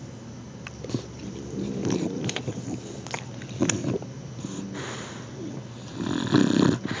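A flat-faced dog gnawing on a hard chew: scattered sharp clicks and scrapes of teeth on the chew, with noisy breathing through its short nose that is loudest near the end.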